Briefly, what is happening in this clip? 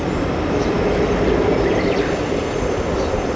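JR Freight EF81 electric locomotive hauling a container freight train, approaching with a steady rumble of wheels on the rails and a faint low hum.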